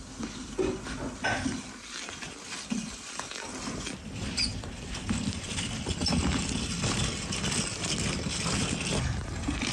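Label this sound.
wheelbarrow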